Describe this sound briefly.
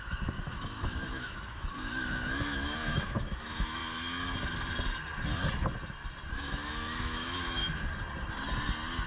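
The two-stroke single-cylinder engine of a 1983 Yamaha IT 250 enduro motorcycle, ridden hard on a trail, its pitch rising and falling over and over as the throttle opens and closes.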